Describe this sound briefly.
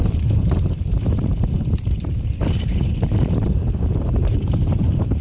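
Downhill mountain bike riding down a dry dirt trail: steady wind rumble on the microphone with tyre noise and frequent sharp clicks and rattles from the bike over the rough ground.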